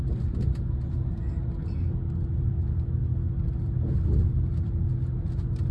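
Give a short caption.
Cabin noise of a road vehicle driving at speed on an expressway.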